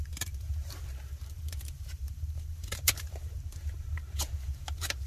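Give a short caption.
A knife blade scraping and shaving thin curls off a dry stick to make a feather stick, in repeated short strokes, with a wood fire crackling in sharp clicks.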